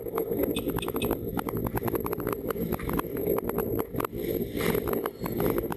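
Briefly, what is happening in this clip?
Motorcycle engine running at low speed, heard from the rider's seat.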